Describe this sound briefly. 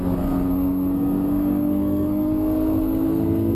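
2011 VW Golf VI R's turbocharged 2.0-litre four-cylinder engine under hard acceleration, heard from inside the cabin with road and tyre noise. Its pitch rises steadily in long pulls and drops sharply several times as it changes gear and lifts off for corners.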